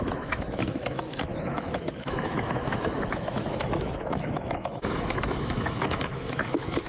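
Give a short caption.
Skateboard wheels rumbling over rough asphalt, with many sharp clacks and knocks as the board is popped and lands on the ground and the box.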